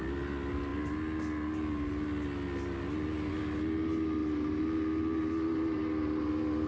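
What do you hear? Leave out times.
Quad bike (ATV) engine running at a fairly steady speed while being ridden over sand, heard close up from the camera on its handlebars.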